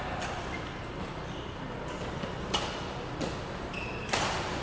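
Badminton rackets hitting a shuttlecock: three sharp strikes, the last the loudest, over the steady background noise of a large sports hall.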